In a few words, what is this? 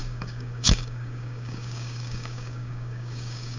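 click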